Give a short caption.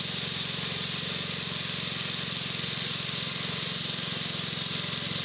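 The 6 HP Tecumseh H-60 single-cylinder engine of a 1967 Wheel Horse Lawn Ranger garden tractor running steadily while it drives a 32-inch snowthrower through snow.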